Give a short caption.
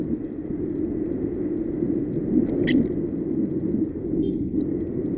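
Yamaha NMAX scooter at cruising speed on a wet road: a steady low rumble of wind and road noise.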